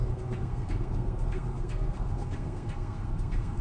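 Low, steady rumble of engine and tyre noise heard inside the cabin of a 2015 Hyundai Sonata while it is being driven.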